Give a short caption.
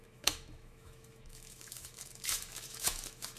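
Plastic trading-card packs being handled and torn open: wrappers crinkling and tearing, with a handful of sharp clicks and snaps spread through.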